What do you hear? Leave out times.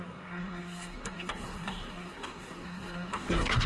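A ladder being shifted and knocked against a wooden wall: scattered knocks and rattles.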